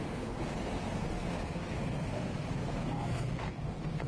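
Motorboat engine running steadily under a loud rush of wind on the microphone and water, with a few sharp clicks near the end.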